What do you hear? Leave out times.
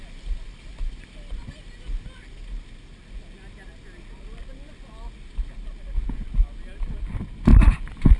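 Water spray pattering on the camera.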